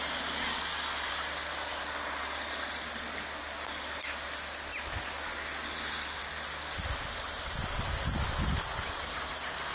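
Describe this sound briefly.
Open-field ambience.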